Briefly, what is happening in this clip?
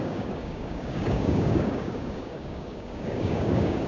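Ocean surf.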